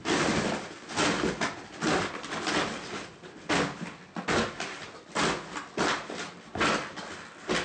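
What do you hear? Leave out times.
Plastic shrink wrap crinkling and tearing in a long run of uneven strokes as sealed trading-card boxes are unwrapped by hand.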